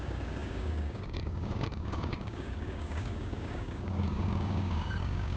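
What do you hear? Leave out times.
ATV engine running as the quad rides over a rocky gravel trail, with wind on the microphone and occasional knocks from the rough ground.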